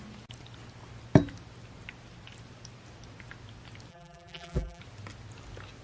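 Spaghetti in a creamy sauce being twirled with wooden chopsticks in a nonstick pan and slid onto a ceramic plate: faint wet squishing and small clicks of the noodles and chopsticks, with a sharp knock of cookware less than one and a half seconds in and a softer one about four and a half seconds in.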